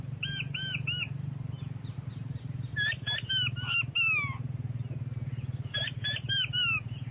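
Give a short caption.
Blue-breasted quail call played as a lure through a small portable speaker.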